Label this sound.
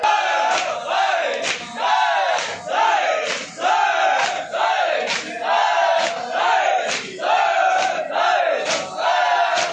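chest-beating crowd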